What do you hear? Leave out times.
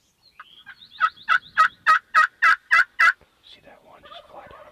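Gould's wild turkeys calling.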